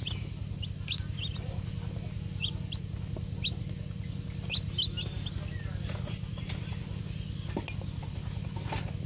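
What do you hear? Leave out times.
Chickens and chicks peeping with many short, high chirps scattered throughout, over a steady low hum.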